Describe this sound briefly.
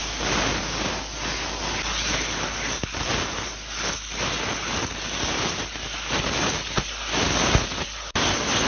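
An Airspade air-excavation tool's compressed-air jet hissing steadily as it blasts soil away from a tree's buried root collar.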